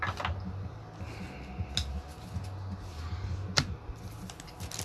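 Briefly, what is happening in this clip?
Trading cards being flipped through by hand: a scattered series of soft clicks and brief rustles as cards slide against one another.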